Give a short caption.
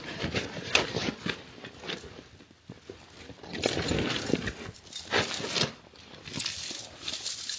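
Steel tyre snow chains clinking and jangling as they are pulled from their bag and untangled by hand, in irregular clusters of metallic clicks.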